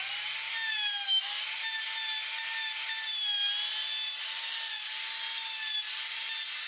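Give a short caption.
Electric hand planer cutting a new wooden board.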